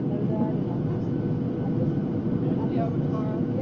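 Jet airliner cabin noise on final approach: a steady roar of the engines and rushing air, with a steady droning tone running through it.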